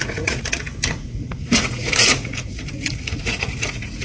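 Scattered small clicks and rustling of handling in a small room, with a louder rustle about two seconds in.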